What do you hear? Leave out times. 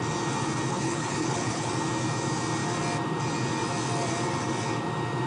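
Wood lathe running at about 2,600 rpm with a steady whine, while a skew chisel shaves a glued pen blank wrapped in rubber bands. A high cutting hiss comes and goes as the chisel is pushed into the blank and drawn back.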